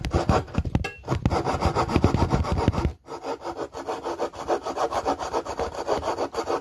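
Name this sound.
hand saw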